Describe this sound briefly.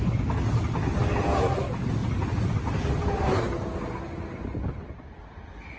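Electric trains passing close.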